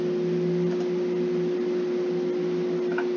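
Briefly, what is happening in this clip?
Steady electrical hum with one strong constant tone, under a faint hiss, with a few faint ticks.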